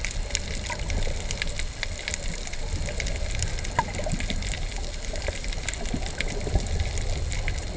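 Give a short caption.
Underwater ambience picked up through a GoPro's waterproof housing: a steady, muffled low rumble of water with many faint crackling ticks scattered throughout.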